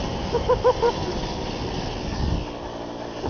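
Jawa 555 moped's small two-stroke single-cylinder engine running steadily while riding, with a quick run of four short high sounds about half a second in and a louder cluster of short high sounds near the end.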